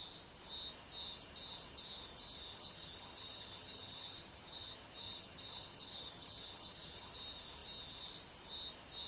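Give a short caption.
A steady, high-pitched chirring insect chorus that does not change.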